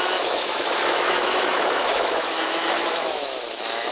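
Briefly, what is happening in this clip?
Motorcycle engine running while the bike is ridden.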